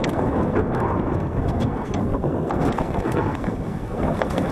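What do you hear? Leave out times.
Wind buffeting the microphone over the rumble of a Giant Trance 1.5 27.5-inch mountain bike's tyres rolling fast down a dirt forest trail, with scattered sharp clicks and rattles from the bike.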